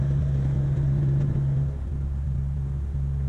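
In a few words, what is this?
excavator engine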